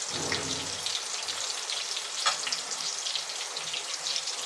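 Potato strips for French fries deep-frying in hot oil in an aluminium kadai: a steady sizzle with dense, fine crackling.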